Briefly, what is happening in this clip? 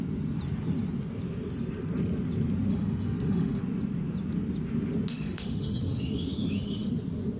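Steady low rumble of wind on the microphone.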